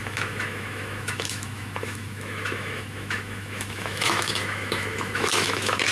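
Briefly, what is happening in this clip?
Plastic candy bag crinkling as it is handled.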